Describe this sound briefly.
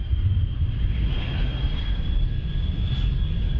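Boeing 727-200's three Pratt & Whitney JT8D turbofan engines on a landing approach and pass.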